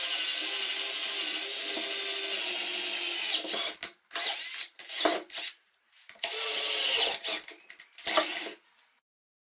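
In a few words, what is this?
drill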